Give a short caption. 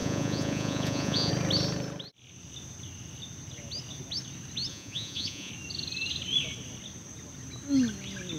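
Birds chirping and calling, many short sweeping notes over and over, with a steady high-pitched tone underneath.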